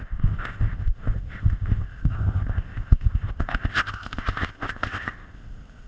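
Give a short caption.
Wind buffeting the microphone of a camera mounted on a boat.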